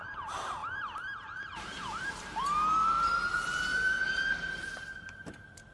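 Police car siren on the yelp, quick rising-and-falling whoops about four a second. About two seconds in it switches to one long rising wail, which holds steady and then fades toward the end.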